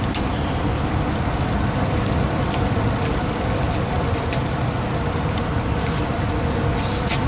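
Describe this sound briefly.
Insects trilling steadily in a high band.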